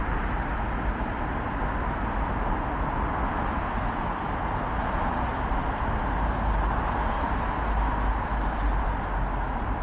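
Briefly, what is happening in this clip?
Steady city road traffic.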